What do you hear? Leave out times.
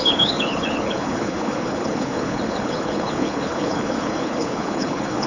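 A small songbird singing.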